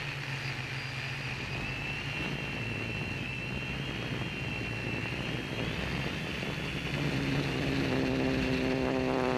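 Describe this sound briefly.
Quadcopter's electric motors and propellers whining steadily in flight.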